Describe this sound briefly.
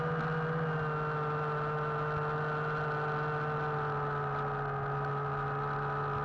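RC submarine's electric drive motor whining steadily underwater, a hum with high overtones.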